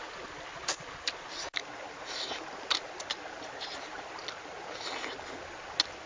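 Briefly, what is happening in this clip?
Stream flowing steadily, with many sharp smacking and chewing clicks of someone eating chicken by hand close to the microphone.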